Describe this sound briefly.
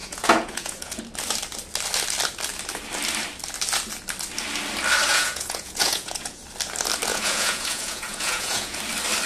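Plastic biscuit wrappers of Dark Fantasy Choco Fills crinkling and rustling in the hands as a packet is handled and opened, with many sharp crackles.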